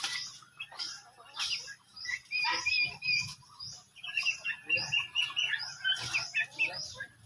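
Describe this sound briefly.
Young turkeys peeping and chirping as they feed, with bursts of quick trilled chirps.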